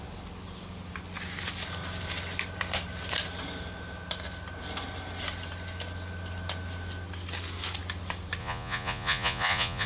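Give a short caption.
Red slip-joint pliers gripping and working a small rusty part of an old Bulldog revolver.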